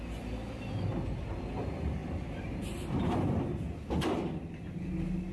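Heavy trucks rolling off a ferry ramp with their engines running, and two sharp clanks about three and four seconds in.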